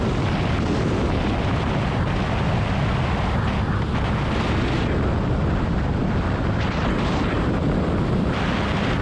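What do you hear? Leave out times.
Steady wind rush over the microphone of a Honda CB500X motorcycle riding at speed, loud and unbroken, with the bike's running mixed in beneath it.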